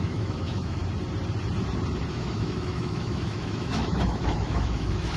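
Caterpillar 324E tracked excavator's diesel engine running steadily, with a brief rush of noise a little after three and a half seconds in.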